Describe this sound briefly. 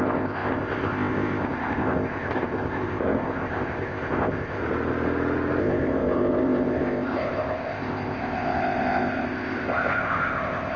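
An engine running steadily, with a constant low hum under a rushing noise.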